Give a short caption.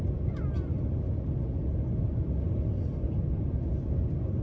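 Steady low roar of jet airliner cabin noise, engines and airflow heard from inside the cabin at a window seat, as the plane descends on approach.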